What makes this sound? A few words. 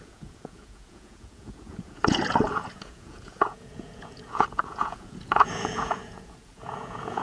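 water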